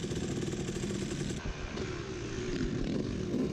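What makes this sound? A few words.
dirt bike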